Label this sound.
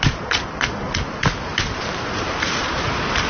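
wood chopping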